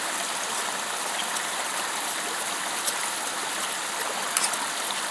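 Optimus Vega canister stove burner hissing steadily under a steel cup of gravy being heated toward a boil, with a few faint clicks from stirring against the cup.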